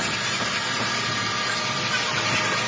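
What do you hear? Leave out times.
A centerless grinding machine grinding a steel motorcycle front-fork tube under coolant spray. The wheel on the metal gives a steady high-pitched grinding hiss with a few steady tones.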